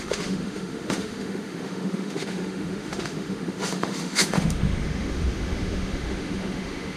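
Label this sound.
footsteps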